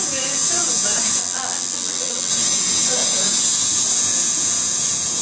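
Coil tattoo machine buzzing steadily as it runs needles into the skin, a constant high-pitched electric buzz.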